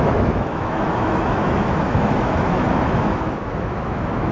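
Steady low rumble of wind buffeting the microphone outdoors, with no clear engine note standing out.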